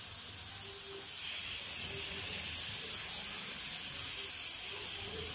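Egg and carrot stir-fry sizzling in a hot wok on high flame. About a second in, the hiss jumps suddenly louder as soy sauce hits the hot pan, then slowly eases off.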